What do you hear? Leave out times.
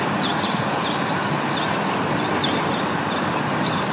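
Outdoor field ambience.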